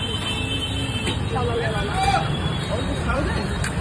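Steady road-traffic rumble from a busy street, with people talking close by.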